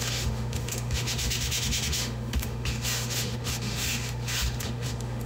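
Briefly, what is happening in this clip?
Fingers and palms rubbing firmly over the back of a styrofoam printing plate laid face down on paper, pressing the paint onto it: faint scratchy rubbing in irregular bursts.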